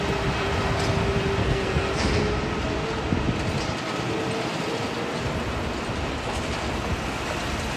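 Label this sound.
jet airliner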